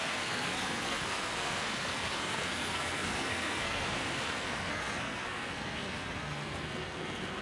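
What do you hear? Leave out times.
Steady hiss of falling rain mixed with the low rumble and tyre swish of traffic on a wet road.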